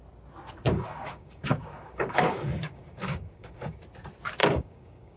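A rope being threaded and pulled through a plastic kayak's carry handle: a series of short scraping swishes and knocks, about half a dozen, spaced irregularly.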